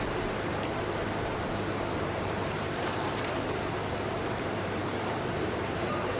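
Steady low boat-engine drone under a constant hiss of water and wind on the river.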